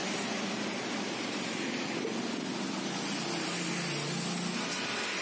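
Steady street traffic noise from passing vehicles.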